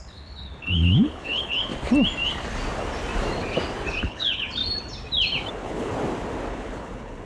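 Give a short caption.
Ocean waves washing in slow swells.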